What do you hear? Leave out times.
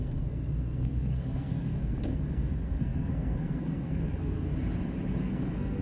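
Car engine and tyre noise while driving along a city street: a steady low rumble.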